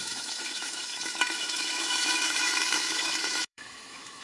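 Homemade sausage sizzling in hot oil in a cast-iron skillet, covered with a glass lid. The sizzle cuts out for a moment about three-quarters of the way through and comes back quieter.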